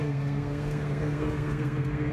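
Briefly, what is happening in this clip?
Car engine pulling through the gears.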